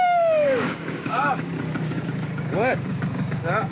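A man's long, high drawn-out vocal call that falls away about a second in, then a few short yelping calls, over the low steady hum of a motor scooter idling.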